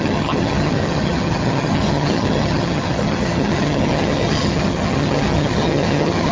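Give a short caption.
A string of empty steel hopper cars rolling past close by: a steady rumble with the clickety-clack of wheels over rail joints and scattered clanks.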